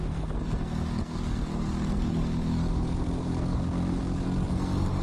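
Small motorcycle engines running at cruising speed, the engine note rising a little about halfway through, over a steady rush of wind and road noise.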